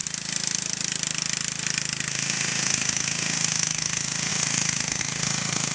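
Craftsman DYT 4000 riding lawn mower running steadily as it mows, an even engine drone with a hiss over it. It grows slightly louder around the middle as the mower nears.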